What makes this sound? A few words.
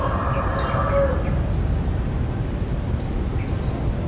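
rooster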